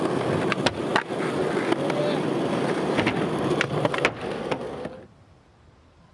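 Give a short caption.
Skateboard wheels rolling over rough, worn concrete, with sharp clacks of the board hitting the ground now and then.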